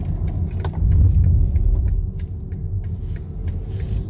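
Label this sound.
car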